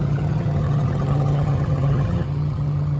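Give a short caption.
Diesel engines of a John Deere 5050 D and a New Holland 3630 tractor hitched together for a tug-of-war pull.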